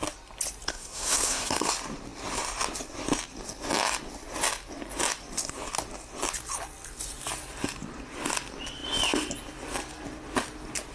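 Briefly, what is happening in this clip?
Frosty ice being bitten and chewed close to the microphone: a quick, irregular run of crisp crunches and crackles.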